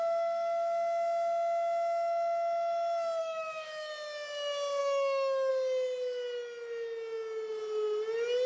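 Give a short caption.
Federal Signal RSH-10 Thunderbeam electromechanical rotating siren sounding its attack signal, one loud pitched tone.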